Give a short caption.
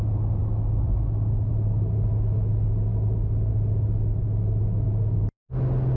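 Steady engine and road drone heard inside a moving car's cabin at motorway speed, a low even hum.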